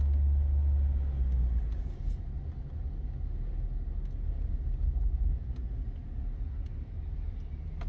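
Low, steady rumble of a Hyundai Veracruz SUV rolling slowly in low gear, heard from inside the cabin: engine and tyre noise, loudest in the first two seconds.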